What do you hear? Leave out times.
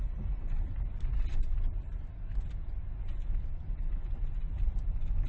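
Car cabin noise while driving over a rough, hard-packed dirt and sand track: a steady low rumble from the tyres and running gear, with a few scattered knocks and rattles.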